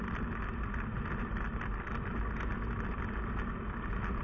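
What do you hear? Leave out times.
Steady road noise of a moving car heard from inside the cabin: engine and tyres running on the road, loud and even throughout.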